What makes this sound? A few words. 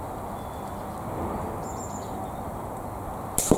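slingshot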